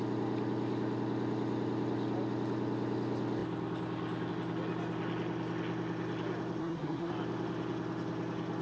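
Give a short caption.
An engine idling steadily.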